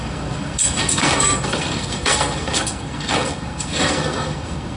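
A few short knocks and rustles, one every second or so, the sharpest just past two seconds in, over a steady low background rumble.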